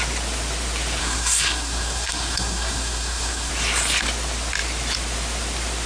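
Pokémon trading cards handled and flipped through one at a time: a few brief soft swishes of cards sliding across each other and about half a dozen small sharp clicks of card edges, spaced irregularly. A faint steady low hum sits underneath.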